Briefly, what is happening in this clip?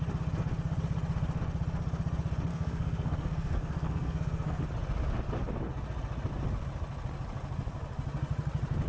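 1943 Royal Enfield WD/CO's 350cc overhead-valve single-cylinder engine running steadily under way.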